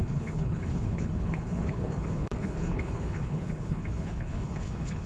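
Steady low rumble of a car's engine and tyres heard from inside the cabin, with faint regular ticking about three times a second. A short beep sounds near the end.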